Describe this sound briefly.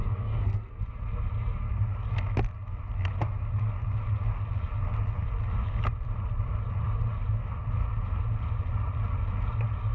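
Wind rushing over a handlebar-mounted camera's microphone on a road bike at racing speed, mixed with tyre and road noise, steady and loud.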